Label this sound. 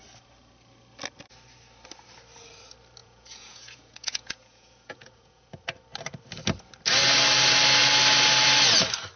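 power drill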